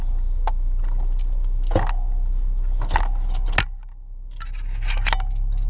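BMX bikes stacked in a car's boot rattling and clanking against each other, metal on metal, over the steady low rumble of the car on the move. The rumble drops away for about half a second a little after the middle, then returns.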